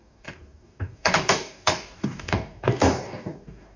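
A quick, irregular run of knocks and thuds, about half a dozen, starting about a second in, the loudest near the end.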